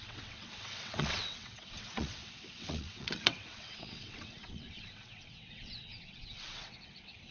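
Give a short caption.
A few separate knocks and bumps against a plastic fishing kayak, over a low steady hum, with a few short bird chirps.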